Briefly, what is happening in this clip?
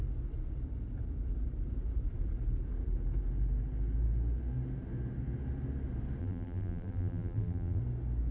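Steady low rumble of engine and road noise heard inside the cabin of an Isuzu Panther creeping along in slow, stop-and-go toll-road traffic.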